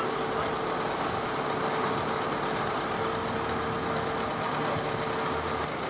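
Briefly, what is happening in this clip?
2015 KME Severe Service fire pumper's diesel engine idling steadily.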